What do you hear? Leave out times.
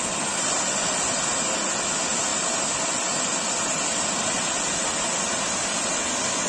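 Electric blower fans of a touchless car-wash dryer running with a steady loud rush of air and a faint whine during the drying stage.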